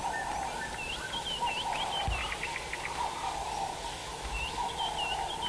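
African wild dogs twittering: scattered high chirps and short quick runs of chirps, with a soft low bump about two and a half seconds in.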